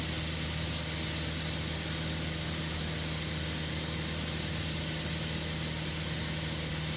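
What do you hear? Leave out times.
Single-engine light aircraft's piston engine and propeller droning steadily, heard from inside the cabin.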